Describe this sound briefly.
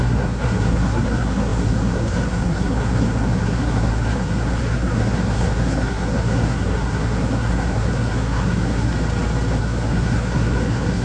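Holder compact tractor's diesel engine running steadily.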